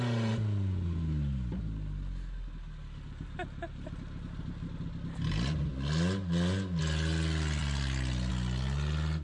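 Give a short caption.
Suzuki Samurai's engine revving hard under load in three pushes, pitch climbing and falling each time.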